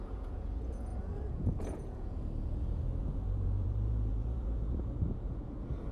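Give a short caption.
Steady low rumble of wind buffeting the microphone and road noise while riding a Zero FX electric motorcycle in traffic.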